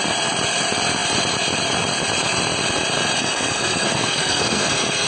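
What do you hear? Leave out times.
A chop saw with a large diamond blade grinding through a stone block, water-cooled, making a steady harsh cutting noise.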